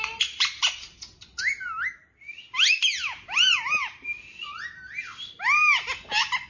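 Indian ringneck parakeet calling: a string of rising-and-falling whistles and a few short sharp squawks near the start.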